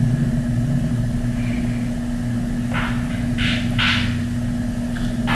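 Steady low hum of room background noise, with three short soft hissing sounds about three to four and a half seconds in.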